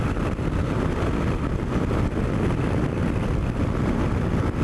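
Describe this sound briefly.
Yamaha Ténéré motorcycle riding at steady road speed: the engine runs under a continuous rush of wind and road noise.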